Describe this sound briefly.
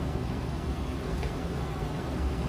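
Steady machinery roar of a rotating-deck bakery bread oven running, heavy in the low end.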